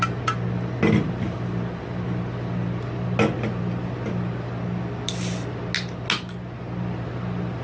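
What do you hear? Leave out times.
A rolled-ice-cream cold plate's refrigeration unit hums steadily, with scattered clicks and taps of an aluminium soda can on the steel plate.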